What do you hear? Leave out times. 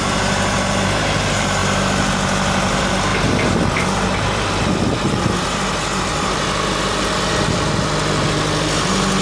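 Diesel engine of a 1989 John Deere 410C backhoe loader running steadily. Its pitch steps up and down several times as the backhoe boom and loader are worked.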